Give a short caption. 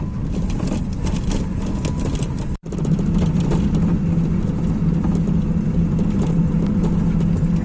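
Steady engine and road noise inside a moving bus.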